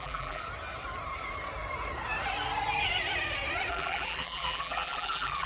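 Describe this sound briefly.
Small electric motors and gearboxes of scale RC 4x4 trucks whining as they wade through a river, the pitch wavering up and down with the throttle.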